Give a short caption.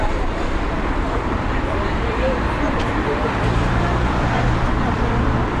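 Busy outdoor street ambience: a steady rumble of traffic-like noise, with passers-by talking indistinctly.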